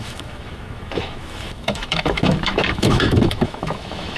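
Irregular knocks and footsteps on wood as a person in boots steps down into a small wooden rowboat, a quick cluster of sharp knocks about two seconds in.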